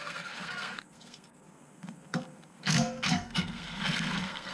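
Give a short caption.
DeWalt cordless driver with a socket extension backing out valve cover bolts on an ATV engine.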